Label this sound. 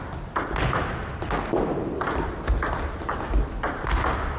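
table tennis ball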